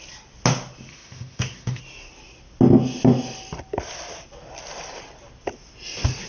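Knocks and thuds of a mixing bowl and a ball of soft bread dough being handled and set down on a stone countertop, a few scattered taps and one louder thud about two and a half seconds in.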